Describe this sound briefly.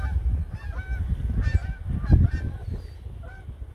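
A flock of geese flying overhead, honking over and over in short, overlapping calls, over a low rumble.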